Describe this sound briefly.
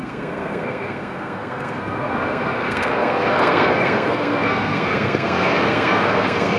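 Jet aircraft engines.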